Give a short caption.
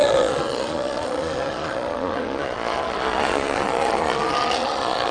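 A 2018 Formula 1 car's turbocharged 1.6-litre V6 engine at high revs on track.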